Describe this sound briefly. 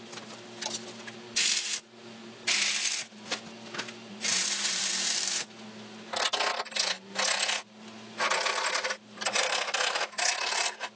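Stick welding on a steel frame.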